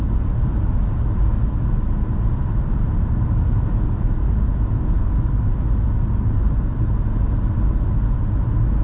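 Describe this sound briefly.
Dacia Jogger with a 1.0-litre three-cylinder turbo petrol engine (TCe 110) driving at a steady pace: a constant low rumble of engine and road noise, with a faint steady whine above it.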